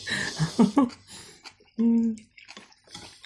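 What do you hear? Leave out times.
People laughing.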